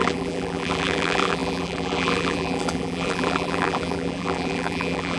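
Close-up chewing and crunching of mouthfuls of packed white powder, coming in short scratchy spells every second or so over a steady low hum.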